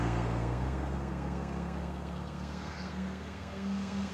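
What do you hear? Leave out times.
Sport motorcycle engine running as the bike rides along a curving road.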